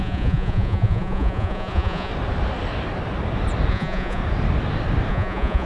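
Jet engines of a Boeing 747 on the runway: a steady, low rumble with a hiss on top that swells slightly about three and a half seconds in.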